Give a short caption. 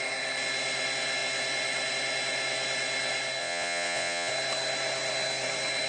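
Metal lathe running steadily, a whine made of several steady tones, while a shaft from a printer is turned down with a cutting tool.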